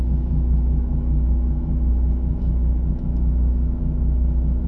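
A boat's engine running with a steady low rumble, heard from the deck.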